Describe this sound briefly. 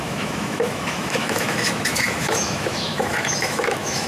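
Scattered sharp clicks and taps of hard plastic as a side-mirror base plate and housing are handled and pressed together.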